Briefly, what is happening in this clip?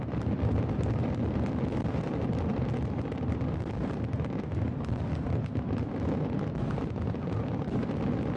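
Grand finale fireworks barrage: aerial shells bursting so rapidly that the bangs merge into one continuous loud rumble.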